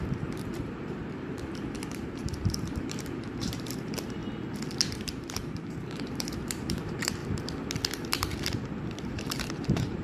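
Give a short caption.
A Cadbury Dairy Milk chocolate bar's wrapper and inner foil being torn and peeled open by hand.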